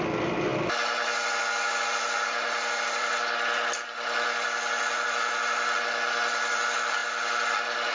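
Drill press used as a lathe, its motor humming steadily while a hand-held chisel cuts a spinning wooden block, giving a steady scraping of wood being shaved down toward round. The cutting stops abruptly near the end.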